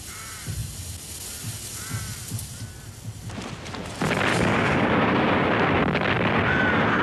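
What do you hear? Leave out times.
Crows cawing, a string of short calls.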